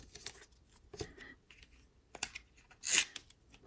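Masking tape being peeled and torn off a stack of plastic top-loader card holders, with light clicks of the rigid plastic being handled and one louder rip a little after three seconds in, where the tape tears unevenly rather than coming off cleanly.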